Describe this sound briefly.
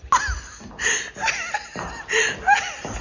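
Laughter, in a string of short bursts with rising and falling pitch.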